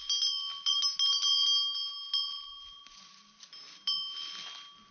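Livestock bell on a browsing goat clanking irregularly, a quick cluster of strikes in the first two seconds and another a little after four seconds, each leaving a metallic ring that fades.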